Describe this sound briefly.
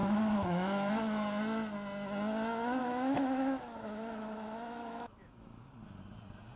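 Rally cars at racing speed on a forest stage.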